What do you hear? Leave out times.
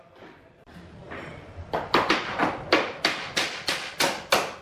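Hammer nailing a bamboo skirting board to the base of a wall.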